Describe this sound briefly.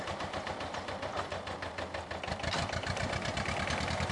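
1953 IHC Farmall DLD2's two-cylinder diesel engine idling with an even chug.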